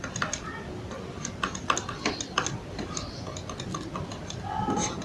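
A stylus writing out an equation: faint, irregular light taps and clicks as each symbol is written.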